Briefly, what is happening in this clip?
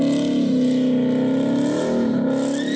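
Car engine revving hard during a burnout, its pitch rising and falling as the throttle is worked, over the hiss of the spinning rear tyres.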